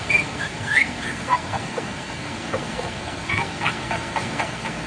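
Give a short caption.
Shih Tzu puppies about three weeks old giving short, high-pitched squeaks and whimpers, a dozen or so in two bunches.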